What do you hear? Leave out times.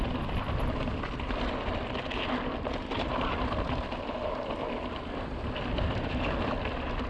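Steady rushing and crackling of a mountain bike riding over rock and loose dirt: tyres crackling on the ground, mixed with wind on the microphone.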